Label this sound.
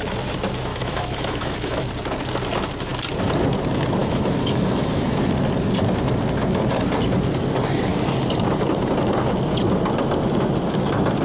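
rain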